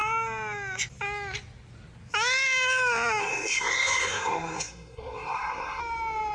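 Domestic cat meowing repeatedly, about five meows with rising-then-falling pitch. The loudest comes about two and a half seconds in, and the last is a long, drawn-out meow that falls in pitch.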